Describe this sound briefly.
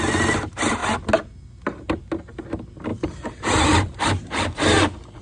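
Cordless drill-driver running in short bursts as it drives screws into a kayak's plastic propeller pod.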